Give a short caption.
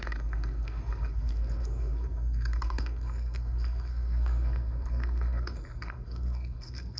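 A cat chewing dry kibble, with a run of short, irregular crunches and clicks.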